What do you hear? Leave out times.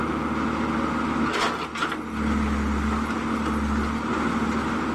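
JCB 3DX backhoe loader's diesel engine running steadily under load as the backhoe arm and bucket work, its low rumble swelling now and then. Several sharp knocks are scattered through it.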